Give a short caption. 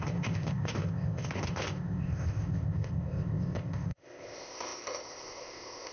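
Plastic snack bags crinkling and being set down over a low hum.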